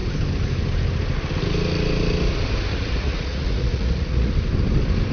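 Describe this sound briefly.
KTM Duke motorcycle engine on the move, its pitch climbing and dropping several times as the throttle is opened and closed, over a steady low wind rumble on a GoPro mic inside its waterproof case.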